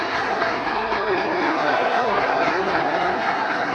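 Crowd noise: a steady, dense hubbub of many voices.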